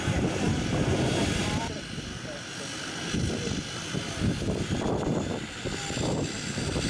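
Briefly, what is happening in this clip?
Turboprop engines of an ATR 72-600 running on the ground during engine start.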